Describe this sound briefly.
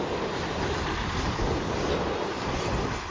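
Tipper dump truck's diesel engine running as its raised bed tips out a load of dirt.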